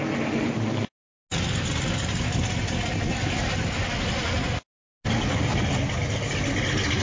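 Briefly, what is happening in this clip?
Classic American V8 muscle cars, among them a Pontiac GTO and a Chevelle, driving past one at a time, their engines running and revving as they pull away. The sound is cut into several short clips.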